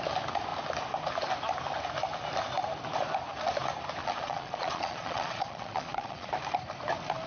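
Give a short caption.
Horses' hooves clip-clopping on a paved road as horse-drawn carriages pass.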